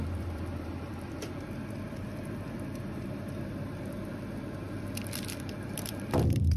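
An oven running with a steady low electrical hum and a fan-like hiss. The hum swells louder briefly just after the start and again near the end.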